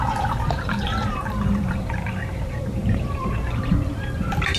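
Water poured steadily from two glasses into two ceramic mugs, a faint trickle and splash as the mugs fill. A small click comes near the end.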